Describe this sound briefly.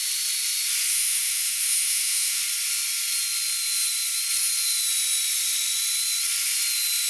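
Angle grinder with a flap disc grinding down the steel rotor of a washing-machine motor as it turns in a drill press: a steady, high-pitched hiss with a faint motor whine, unbroken throughout.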